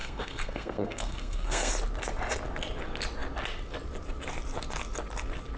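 Close-miked chewing and biting of glazed grilled meat from a skewer: many short clicks, with a louder bite about two seconds in.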